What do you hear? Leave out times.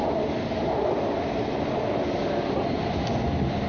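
Electric metro train heard from inside the passenger car while it runs along the track: a steady rumble of wheels and running noise.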